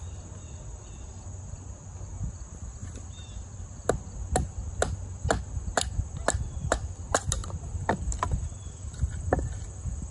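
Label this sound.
knife chopping wood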